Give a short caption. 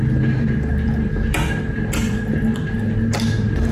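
Eating sounds: chewing, with about ten scattered sharp clicks and taps from a metal fork against the plates and paper noodle cup, over a faint steady hum.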